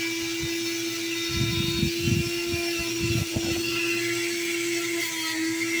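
Flex-shaft rotary tool spinning a green rubber polishing wheel at speed, a steady high whine as the wheel is worked against a hand-held opal; the pitch steps slightly higher about five seconds in. A few low thumps come in the middle.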